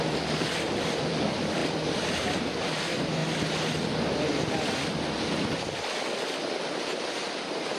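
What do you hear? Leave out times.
A motorboat's engine running at a steady hum under heavy wind noise on the microphone, with water rushing past the hull.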